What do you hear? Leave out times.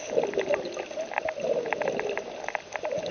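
A scuba diver breathing through a regulator, heard through the camera's underwater housing.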